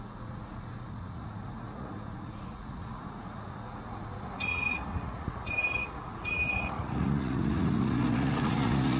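Several car engines idling at a race start line, then three short high-pitched beeps about a second apart around the middle. Near the end the engines rev up and grow louder as the cars launch off the line.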